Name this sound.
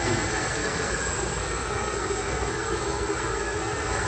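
machinery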